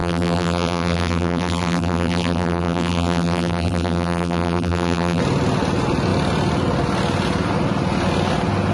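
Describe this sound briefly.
Small single-cylinder petrol engine running steadily at speed, driving a banana-frond chopper that is shredding green banana fronds into chaff.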